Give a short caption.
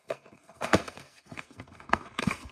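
A cardboard Mosaic baseball mega box being pulled and torn open by hand: a string of sharp taps and knocks.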